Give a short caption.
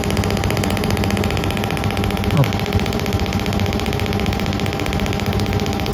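200 W pulsed laser welding machine firing a fast, even train of pulses into stainless steel pipe as it turns in the chuck: a rapid clicking over a steady machine hum.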